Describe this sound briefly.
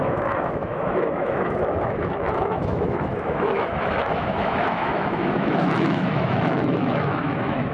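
Canard delta-wing jet fighter flying overhead, its jet engine noise a steady, loud roar.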